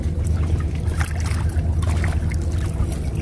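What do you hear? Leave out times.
A steady, low-pitched engine drone, with faint scattered clicks over it.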